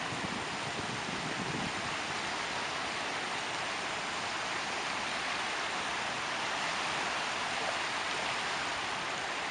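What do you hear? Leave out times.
Small sea waves washing in: a steady, even hiss of surf with no distinct breaks.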